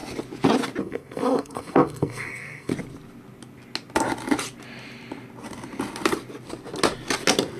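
Cardboard jersey box being handled and turned over, with scattered rustling, scraping and tearing of cardboard and plastic wrap, and a sharp knock about two seconds in and another near the end.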